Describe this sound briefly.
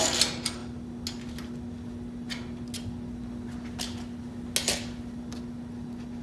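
Scattered clicks and taps of hand work with a steel tape measure against a paper template on a steel frame rail.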